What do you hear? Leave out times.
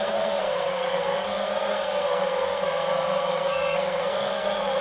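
FPV quadcopter's motors and propellers whining in flight, the pitch wavering up and down with the throttle.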